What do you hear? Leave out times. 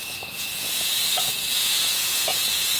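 Crickets trilling steadily in a high, even tone, with a few light taps of utensils.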